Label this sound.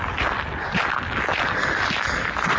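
footsteps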